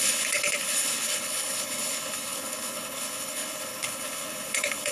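Chopped peppers sizzling in a stainless steel frying pan over a forge fire, with a steady hum underneath. Quick clusters of metal clinks from the pan and utensil come about half a second in and again near the end.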